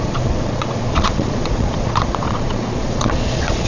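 Sparse, faint clicking at a computer, a few irregular clicks over a low steady hum.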